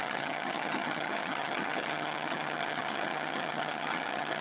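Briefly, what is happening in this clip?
Restored British Seagull two-stroke outboard motor running steadily in a test tank.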